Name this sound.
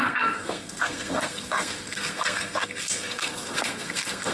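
frying pan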